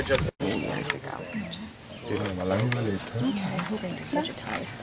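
Indistinct talk among several people, with a brief dropout of all sound about half a second in.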